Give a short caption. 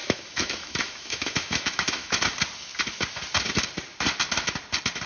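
Wild apples shaken down from the tree with a long picking pole, dropping onto a plastic tarp and the grass.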